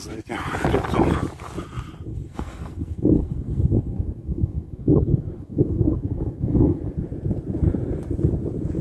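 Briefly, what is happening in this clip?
Wind buffeting the microphone in gusts, with a walker's footsteps over stony ground.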